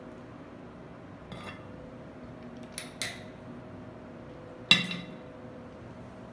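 A few sharp metallic clinks, the loudest about five seconds in, over a steady low hum.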